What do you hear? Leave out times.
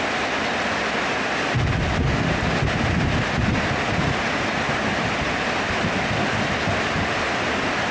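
Heavy rain falling steadily in a loud, even hiss.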